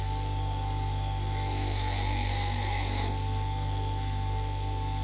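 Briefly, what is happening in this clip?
Bench grinder motor running steadily with a wire wheel.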